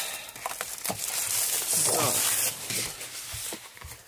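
Clear cellophane wrapping crinkling and rustling as a pack of patterned paper sheets is pulled out of it by hand, with irregular small crackles.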